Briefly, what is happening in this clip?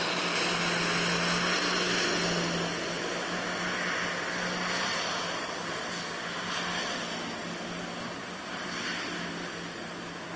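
Challenger 230 speedboat running fast through turns.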